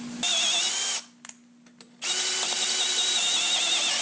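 Makita cordless drill drilling into steel stock held in a vise, to make bushings. It runs in two bursts, a short one from about half a second in and a longer one from about two seconds in, with a short pause between.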